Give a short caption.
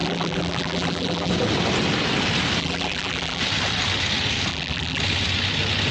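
Land Rover engine running as the vehicle drives up close.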